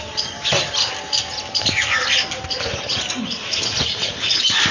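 Small birds chirping over and over, with a few sharp knocks and scrapes of a steel spade working cement mortar on a concrete floor.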